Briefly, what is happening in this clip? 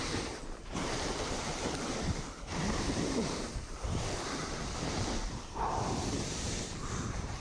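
Skis scraping and carving through snow in a run of linked turns.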